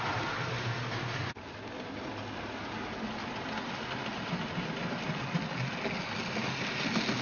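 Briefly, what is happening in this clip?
00 gauge model steam locomotive and goods wagons running along the layout's track with a steady whirr and rattle.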